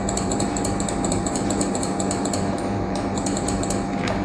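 Computer mouse clicking rapidly and evenly, about six clicks a second, with a short pause about three seconds in, over a faint steady hum.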